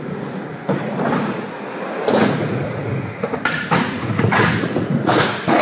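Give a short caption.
Skateboard sounds.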